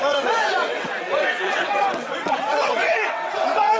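Several voices shouting and calling over one another at an amateur football match, spectators and players reacting to an attack on goal.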